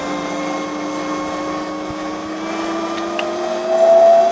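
Electric motor of an OSET 24R electric bike whining under way, its pitch rising slowly as the bike gathers speed, and getting louder about three and a half seconds in.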